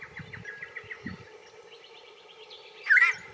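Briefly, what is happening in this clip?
Little friarbird calling in long, rapid runs of repeated notes.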